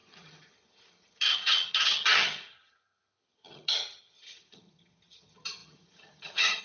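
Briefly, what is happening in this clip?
Scattered clicks, knocks and short scrapes from hands working a home-built motorized chain-drive bench vise: turning its control knob and handling the steel jaw.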